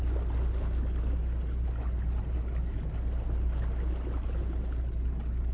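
Steady low drone of a sailing yacht motoring through calm water, with an even hiss of water and air over it.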